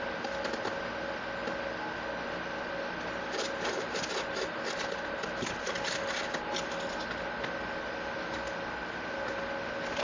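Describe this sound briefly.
Scattered small clicks and taps from handling a printed circuit board with freshly mounted resistors on a wooden desk, and from the solder wire and soldering iron brought to its pads. The clicks come in irregular clusters over a faint steady hum.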